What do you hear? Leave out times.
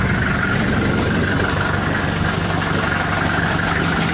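Mercedes-Benz 200D (W115) four-cylinder diesel engine being started: the starter cranks briefly.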